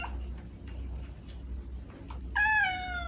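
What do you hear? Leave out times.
Domestic cat meowing repeatedly.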